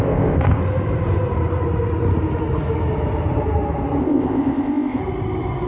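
SMRT C151C electric metro train running into the station, a steady rolling rumble under several electric motor whines that slowly fall in pitch as it slows. A single sharp click sounds about half a second in.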